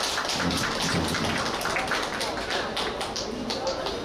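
Applause from a small audience: many irregular hand claps at once, thinning out near the end.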